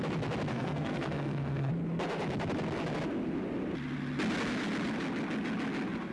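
Rapid automatic cannon fire in long bursts, a dense rattle of shots with a short lull about three seconds in, on an old newsreel soundtrack. It stands for the Hurricane IIC's four 20mm Hispano cannon firing.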